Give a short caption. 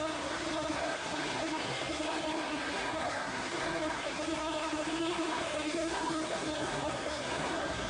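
Container wagons of an intermodal freight train rolling past at speed.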